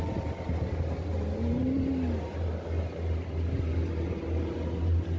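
An open gondola cabin riding up its cable, giving a steady low rumble.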